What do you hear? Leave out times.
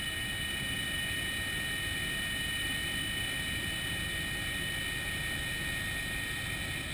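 Helicopter turbine engine and rotor in steady flight, heard from inside the cabin: a constant rumble with a steady high whine over it.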